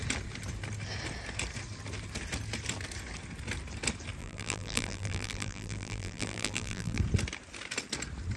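A baby stroller pushed along a concrete footpath: its wheels rolling and the walker's footsteps give irregular light clicks and taps over a low rumble, with a louder bump about seven seconds in.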